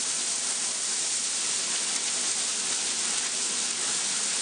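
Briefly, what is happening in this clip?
Heavy rain pouring down in a thunderstorm, a steady loud hiss of a downpour with no break.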